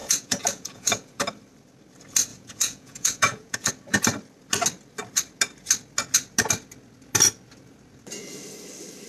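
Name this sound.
cooking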